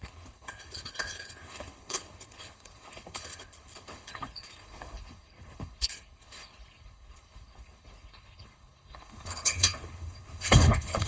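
Wire rustling and light metal clinks as a rusty metal fireplace door in its frame is handled and wired. Near the end, a few loud metal clunks as the door is set down on wooden blocks.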